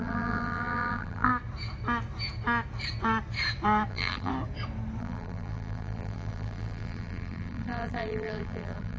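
A donkey braying: one long rising call, then a fast run of about ten short hee-haw gasps that alternate in pitch, and a shorter call near the end. A vehicle engine idles steadily underneath.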